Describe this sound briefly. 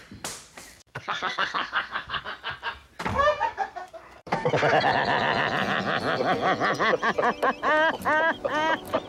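A man laughing.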